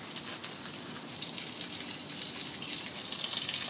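Water running out of an expandable garden hose as it shrinks back: a steady hiss that grows louder over the last second or so.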